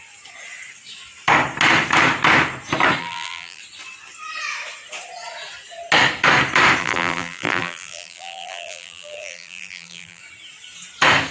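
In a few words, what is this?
mallet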